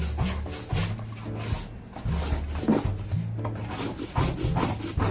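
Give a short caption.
Stiff-bristled deck brush scrubbing wet wooden deck tiles in quick, repeated back-and-forth strokes.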